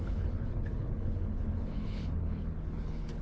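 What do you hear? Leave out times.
Volvo FH540 truck's 13-litre straight-six diesel running, heard from inside the cab as a steady low engine and road rumble.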